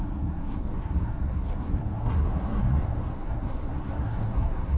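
Steady low rumble of road and engine noise from a moving vehicle in traffic, heard from inside it, alongside empty container chassis trailers.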